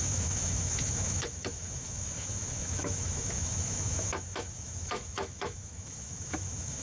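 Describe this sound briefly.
Crickets trilling steadily in one constant high note. Over it come hollow knocks of bamboo poles.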